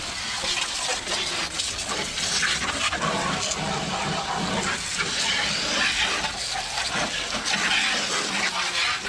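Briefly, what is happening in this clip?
Water jetting from a Turbo Jet spray wand on a garden hose, hissing and splashing against the car's front end and engine bay; the spray swells and eases as the jet is swept across.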